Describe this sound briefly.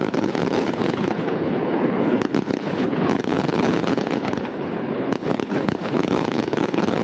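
Daytime fireworks barrage: a continuous, dense run of rapid bangs and crackling from aerial shells and salutes, with no gaps.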